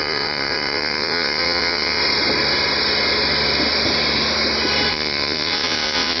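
Steady rumble and rushing noise of a vehicle on the move: the engine hums underneath, and wind and road noise rush over the microphone.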